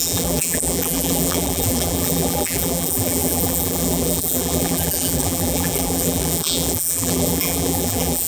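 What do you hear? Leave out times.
Eating sounds at a dinner table: scattered small clicks and taps from chopsticks and dishes, with chewing, over a steady low room hum.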